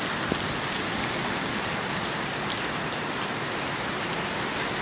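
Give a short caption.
Steady rain falling.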